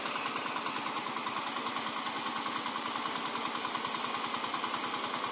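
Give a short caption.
A walk-behind power tiller's single-cylinder diesel engine running steadily with a rapid, even beat while the tiller works the soil.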